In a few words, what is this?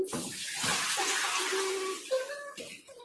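water tap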